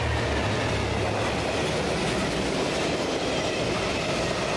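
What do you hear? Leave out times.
Passenger carriages rolling past on the rails.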